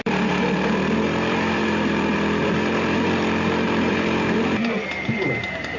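An engine running steadily, stopping abruptly about four and a half seconds in.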